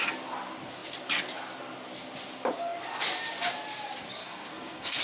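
Six-week-old Belgian Malinois puppies eating from a shared round feeding pan: sharp clinks and clatters of the pan and kibble as they jostle, scattered through and busiest near the end, with a brief squeak about halfway through.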